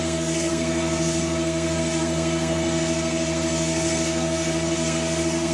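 Holzmann HOB 400V's drive motor and gearbox running steadily at top speed, a constant hum and whine with a faint, even pulsing. The owner believes the gearbox is damaged.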